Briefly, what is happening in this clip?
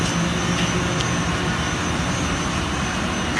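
Steady machine-shop hum from powered-up machinery.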